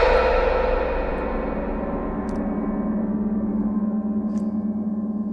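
A sudden gong-like hit in the film score: one struck, ringing tone with many overtones that slowly fades over several seconds, over a low drone.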